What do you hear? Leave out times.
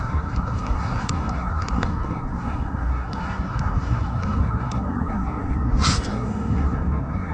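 A Minelab Manticore metal detector giving faint, thin, steady tones while a target reading 35 is pinpointed and dug.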